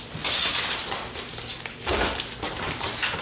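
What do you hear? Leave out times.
Sheets of paper rustling and shuffling as stacks are handled on a desk.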